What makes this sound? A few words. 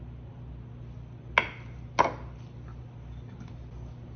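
kitchenware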